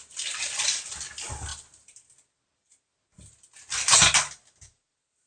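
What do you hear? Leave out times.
Clear plastic bag of small aquarium filter fittings crinkling as it is handled, the plastic parts inside knocking together.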